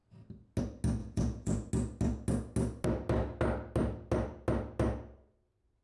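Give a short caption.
A small hammer tapping wedges into the eye of a tomahawk head to lock it onto its wooden handle.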